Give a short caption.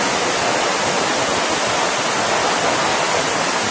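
Carrier jet aircraft engines on a flight deck.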